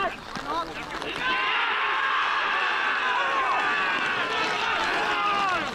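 Men shouting and cheering as a goal goes in: a few single shouts at first, then, about a second in, a burst of many voices at once that holds until near the end.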